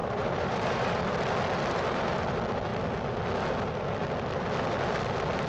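Steady rushing noise of wind on the microphone, an even hiss with no distinct events.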